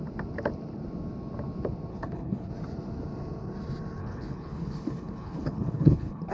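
Wind buffeting the microphone and water washing against a fishing kayak, with scattered clicks and knocks as gear is handled on board. There is a loud knock about five and a half seconds in, followed by a short rushing burst.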